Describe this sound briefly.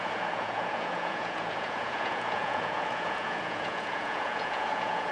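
Train running along the tracks, its steady rumble and wheel noise slowly growing louder, with a steady whine in it.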